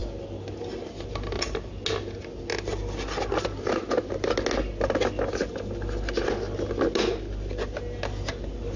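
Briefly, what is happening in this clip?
Plastic housing of a Philips Pelican FC6050 handheld vacuum cleaner being pried open along its seam with a thin tool: irregular scraping and clicking of plastic.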